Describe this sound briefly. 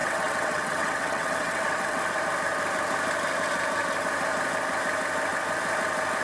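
Toyota Hilux 5L four-cylinder diesel engine idling steadily, carrying a noise that the owner suspects comes from the alternator.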